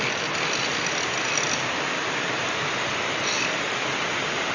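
Steady rushing noise of a swift river current, even and unbroken.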